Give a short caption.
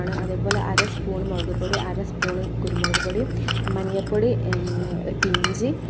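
A metal spoon stirring dry ground spices in a ceramic bowl, scraping and clinking against the china over and over.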